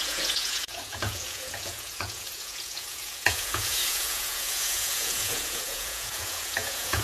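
Masala-marinated chicken pieces sizzling in hot oil in a non-stick frying pan while a spatula stirs them, with several short scrapes and knocks of the spatula against the pan. The sizzle jumps louder a little past halfway.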